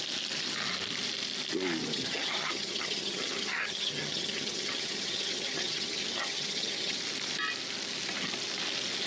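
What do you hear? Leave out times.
Floured fish fillets frying in hot oil in a cast iron skillet: a steady sizzle, with a few sharp clicks of metal tongs against the pan as the pieces are turned.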